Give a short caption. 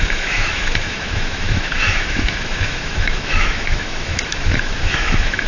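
Mountain bike rolling along a dirt and gravel trail: tyre noise on the ground with sharp clicks and rattles from the bike over bumps, under a steady rumble of wind on the microphone.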